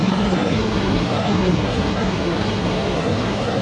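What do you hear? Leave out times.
Large waterfall and rapids: a loud, steady rush of falling and churning water, with a faint low hum underneath.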